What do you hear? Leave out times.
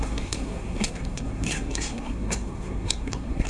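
People chewing chocolate, with many short, crisp clicks and crunches scattered throughout.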